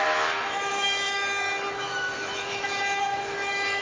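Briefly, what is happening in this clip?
CNC router carving a wooden panel with a V-bit.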